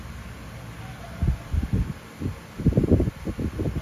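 Irregular low thumps and rumbling from a hand handling the recording phone near its microphone, starting about one and a half seconds in and growing denser toward the end.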